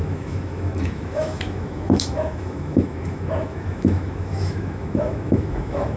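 A metal fork tapping and clinking against a plate while cutting into a whipped-cream cake: about five sharp clicks spread over the few seconds, the first the loudest, over a low steady hum.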